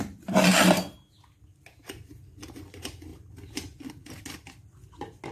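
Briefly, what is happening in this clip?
A metal spoon clinking and scraping against a tin of powdered milk formula.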